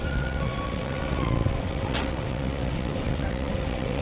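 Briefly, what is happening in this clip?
Bronto Skylift S-90 HLA aerial lift running as the boom raises the basket.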